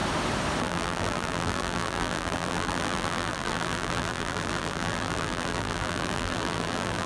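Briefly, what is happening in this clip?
Ocean surf washing up a sandy beach.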